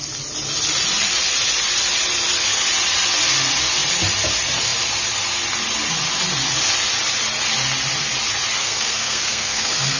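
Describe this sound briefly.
Eggplant chunks frying in hot oil in a wok, a loud steady sizzle.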